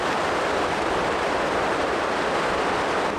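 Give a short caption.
Sea surf breaking and washing over a rocky shore, a steady rushing noise.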